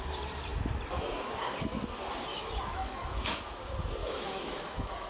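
An insect chirping: a short, high note repeated about once a second. Under it are rustles and small clicks from a plastic bag as a kitten eats food out of it.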